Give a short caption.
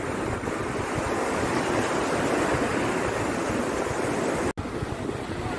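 Wind buffeting the phone's microphone, with the rushing wash of sea surf underneath.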